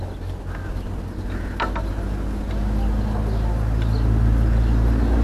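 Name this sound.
hum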